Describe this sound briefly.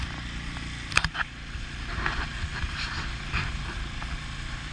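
Suzuki DF6 single-cylinder four-stroke outboard motor running under way on a small inflatable boat, with scattered knocks through the run.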